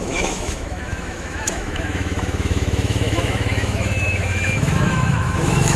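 A motor vehicle's engine running close by, getting louder from about one and a half seconds in and holding a steady hum toward the end.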